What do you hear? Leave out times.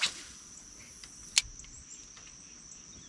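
Insects droning in one steady, high-pitched tone.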